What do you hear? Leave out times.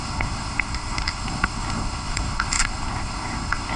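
Scattered faint clicks and rustles of gear being handled in a grass goose blind.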